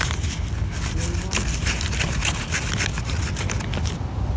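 Fillet knife slicing down along a bullhead's backbone and ribs to free the fillet, heard as a run of small, irregular clicks and scrapes.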